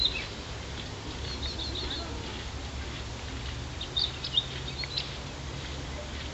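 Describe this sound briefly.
Birds chirping in scattered short calls over a low steady rumble.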